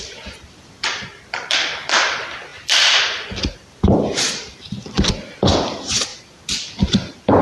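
Uneven footsteps on a bare wooden floor, one foot in a high-heeled pump and the other in a strap sandal, mixed with rubber crutch tips knocking. They come as irregular thuds and taps with short scuffs, the loudest a scuff about two and a half seconds in.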